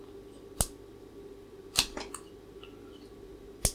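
Screwdriver tip prying at a zener diode's legs on a small circuit board, metal clicking against the board and leads in three sharp clicks about a second apart, the middle one followed by two fainter ticks.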